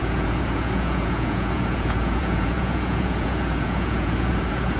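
Steady low background hum and hiss, unchanging throughout, with one faint tick about two seconds in.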